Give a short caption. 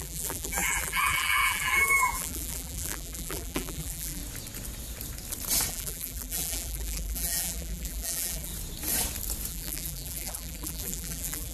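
Baby rabbits gnawing kernels off an ear of raw corn: scattered small crunches and clicks.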